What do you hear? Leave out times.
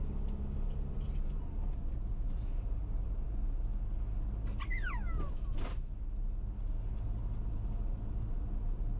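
Steady low engine and road rumble inside a moving motorhome cab.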